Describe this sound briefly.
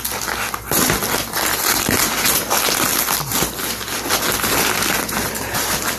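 Packing being unwrapped by hand: blue tape peeling off a foam wrap and crumpled newspaper crinkling.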